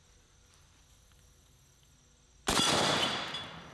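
A single shot from a Henry All-Weather lever-action .45-70 rifle about two and a half seconds in: a sudden crack followed by a long echo that fades over about a second and a half.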